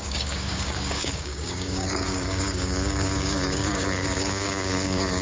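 Cicada killer wasp's wings buzzing steadily as it strains to lift a paralysed cicada that is almost too heavy for it to fly with.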